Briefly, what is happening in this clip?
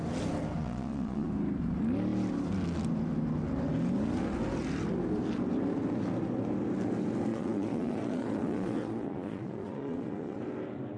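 Stadium Super Truck race engines at racing speed, their pitch rising and falling with throttle and gear changes.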